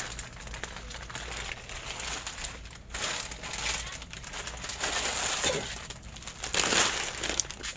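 Plastic candy bag crinkling as it is handled and carried, in uneven bouts of rustling, loudest about six and a half seconds in.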